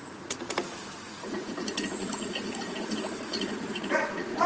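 A homemade wet HHO electrolysis cell under power, with the gas bubbling through the water in its bubbler jar: faint bubbling and fizzing. It starts about one and a half seconds in and slowly grows, after a couple of clicks at the start.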